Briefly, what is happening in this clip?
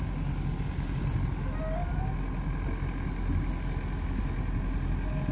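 JCB 3DX backhoe loader's diesel engine running steadily under load while its backhoe arm works against a tree.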